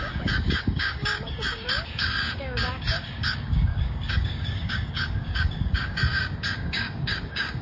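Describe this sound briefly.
Guinea fowl calling: a rapid, evenly repeated chatter of harsh calls, over a low rumble of wind on the microphone.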